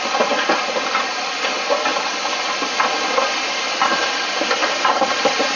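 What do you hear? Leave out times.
Steam locomotive moving slowly, hissing steam steadily.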